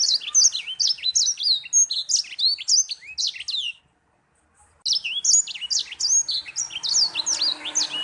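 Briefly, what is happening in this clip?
White-rumped seedeater (grey singing finch) singing.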